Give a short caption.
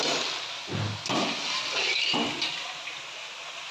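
Soaked chickpeas and a steel cooking pan being handled, giving a quick run of small knocks and rattles.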